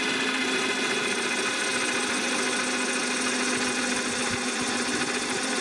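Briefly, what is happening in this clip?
Electric motor of a Parkside PTBMOD 710 B2 bench pillar drill running steadily under load as a 12 mm bit cuts into 4 mm steel plate with no pilot hole.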